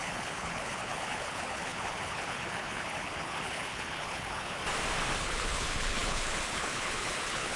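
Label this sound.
ambient noise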